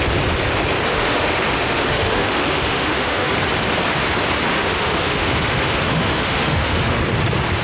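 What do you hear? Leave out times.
Sea waves washing steadily onto a rocky shore, with gusts of wind rumbling on the microphone now and then.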